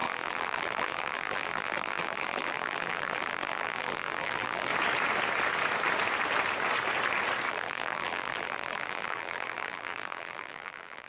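Audience applauding: dense, even clapping that holds steady, then dies away gradually over the last few seconds.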